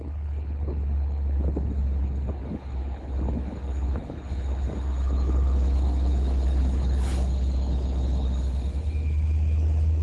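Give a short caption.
Long Island Rail Road diesel push-pull train of bi-level coaches running past, its low diesel engine drone building steadily louder.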